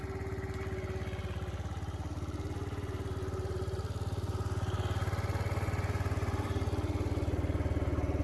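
Kymco Super 8X 50cc scooter engine running steadily, getting somewhat louder from about halfway through.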